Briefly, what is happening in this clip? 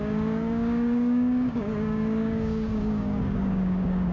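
Mitsubishi Evo X race car's turbocharged 4B11 four-cylinder engine, heard from onboard, running hard under load, its revs rising and falling several times.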